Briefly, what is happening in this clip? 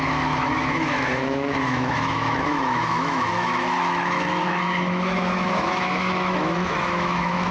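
Rally car engine revving hard, its pitch climbing and dropping again and again through gear changes and lifts, with tyres skidding on the stage.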